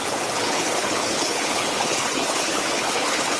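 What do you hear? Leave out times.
WL-24 vortex air-bubble vegetable washing machine running: the steady hum of its motors under the churning, bubbling water in its wash tank.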